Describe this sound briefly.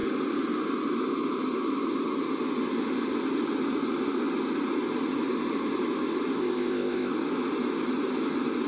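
Steady, loud test noise, a hiss like static, played through a car's sound system while it is being tuned. There is almost nothing below the lower midrange.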